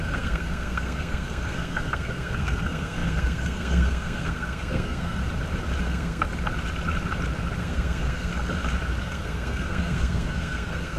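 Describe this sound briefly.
Water rushing along the hull of a small sailing yacht heeled and under way, with wind buffeting the microphone in a steady low rumble.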